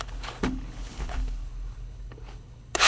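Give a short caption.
Trading card packs being handled and their wrappers torn open and crinkled by hand, an irregular rustling with a few sharp knocks of cards and boxes.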